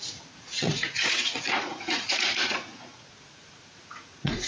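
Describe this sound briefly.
Paper inserts from a CD album handled and unfolded, rustling and crinkling in short irregular bursts.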